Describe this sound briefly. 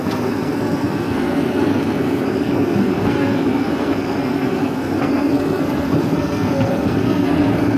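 Diesel engines of a JCB 3DX backhoe loader and Mahindra tractors running steadily at a constant pitch, with a few faint knocks.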